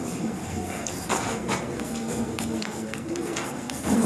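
Chalk tapping and scratching on a blackboard as words are written: a series of short, irregular clicks and strokes over a faint steady hum.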